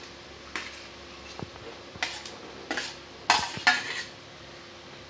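A metal plate scraping and clinking against the rim of a kadhai as stuffed pointed gourds are pushed off it into the gravy: about five short scrapes and clinks, most of them in the second half.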